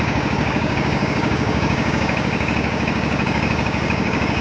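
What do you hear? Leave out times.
Sawmill circular saw rig and its drive engine running steadily, with a continuous whine from the saw.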